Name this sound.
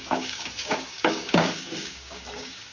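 stir-frying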